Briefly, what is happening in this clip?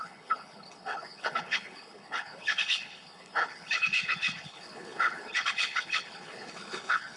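Steady high-pitched insect drone throughout.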